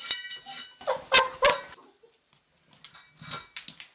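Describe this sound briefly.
An upturned stainless-steel pan being nosed and shoved about the floor by a dog: repeated clanks and scrapes of metal on the floor.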